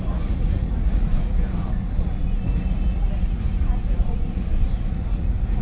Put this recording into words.
Taichung Line, from Fengyuan Station to Taiyuan Station, Zoom H4n + Soundman OKM II